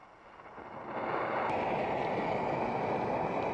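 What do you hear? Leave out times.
Multifuel camping stove burning under a pot, a steady rushing noise.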